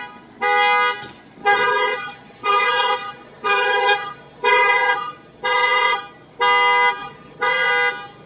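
2017 Infiniti Q50's horn honking over and over as its factory anti-theft alarm, about once a second. The alarm was triggered by the door being opened without the key after a lockout.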